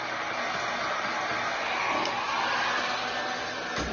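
Handheld heat gun blowing hot air onto a rub-on transfer to soften it so it lifts off easily: a steady rush of fan and air that fades near the end.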